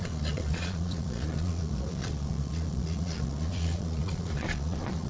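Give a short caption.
Soft, scattered rustles and light taps of cardstock and patterned paper being handled and lined up by hand, over a steady low hum.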